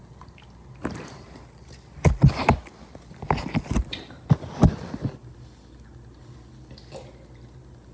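Handling noise from a phone being picked up and moved: a burst of sharp knocks, clicks and rubbing that starts about half a second in and lasts about four seconds, with the loudest knocks around the middle.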